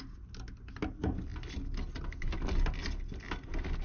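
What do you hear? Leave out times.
Irregular metallic clicks, knocks and rattles as a screwdriver works at prying a dual run capacitor loose from its mounting inside a sheet-metal air-conditioner cabinet.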